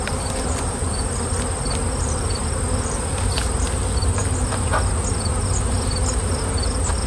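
Honeybees buzzing around an opened hive, a steady hum with a few light clicks as a hive tool works at the wooden boxes.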